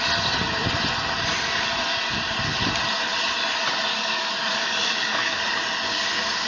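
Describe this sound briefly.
LNER A3 Pacific steam locomotive Flying Scotsman moving slowly on the line, steam hissing steadily from its open cylinder drain cocks.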